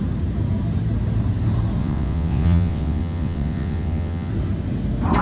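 Steady low rumble of an indoor racquetball court's room noise. Near the end comes a sharp knock that rings on in the court.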